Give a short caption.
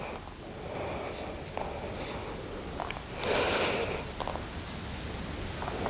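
A woman's slow breathing heard close on a clip-on microphone.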